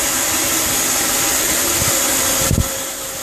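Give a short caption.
iRobot Roomba robot vacuum running, a steady whirring hum with a hiss from its motor and brushes.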